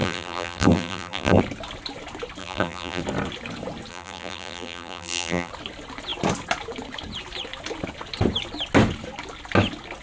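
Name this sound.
knocking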